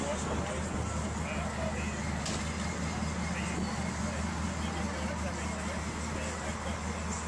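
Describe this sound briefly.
Indistinct background chatter of people over a steady low engine drone that holds level throughout.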